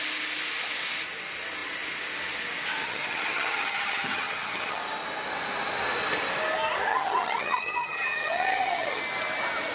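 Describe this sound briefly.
Busy amusement-park noise around a drop-tower ride.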